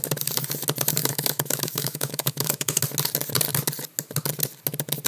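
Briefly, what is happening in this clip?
Continuous typing on a MacBook laptop keyboard: a dense run of quick, light key clicks.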